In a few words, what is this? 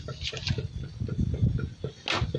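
tapping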